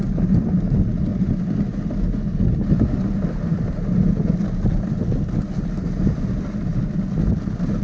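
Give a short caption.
Steady rumble and hiss of a dog-drawn rig travelling over the packed snow of a trail, pulled by a team of samoyeds.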